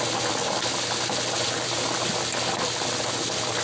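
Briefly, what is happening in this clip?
Large pot of water at a rolling boil, bubbling steadily, with a few light clicks.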